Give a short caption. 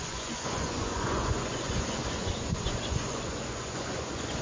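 Steady high-pitched buzz of insects, over low rustling noise.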